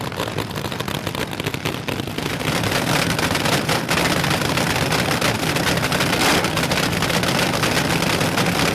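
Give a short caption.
Nostalgia front-engine Top Fuel dragster engines cackling at idle: a loud, dense crackling rumble with scattered sharp pops.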